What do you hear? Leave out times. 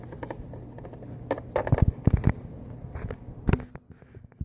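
Scattered taps and knocks of small plastic toy animal figures being moved by hand across a plastic playset, in clusters with gaps between, over a faint low steady hum.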